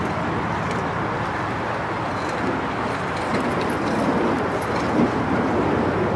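Steady city street ambience: a continuous hum of road traffic with no single event standing out.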